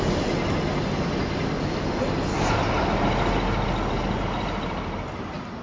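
DB class 212 diesel-hydraulic locomotive running under power as it hauls a railcar away along the track. Its engine and rolling noise fade steadily as the train draws off.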